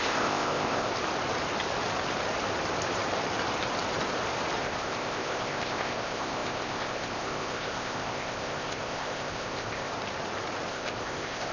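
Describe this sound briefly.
Steady rain falling: an even hiss with many small drop ticks scattered through it.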